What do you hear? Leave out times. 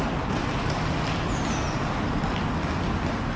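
DB Cargo Class 66 diesel locomotive's two-stroke EMD V12 engine running with a steady low drone as it slowly approaches with a freight train.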